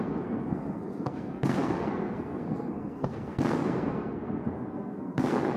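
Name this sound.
fireworks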